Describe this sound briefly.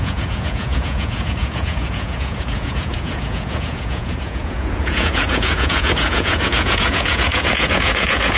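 Dead wood cracking and snapping as fallen branches are broken and trampled.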